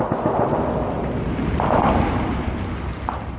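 Gunfire and explosions of an armed clash: a rapid crackle of shots over a low rumble, busiest about halfway through.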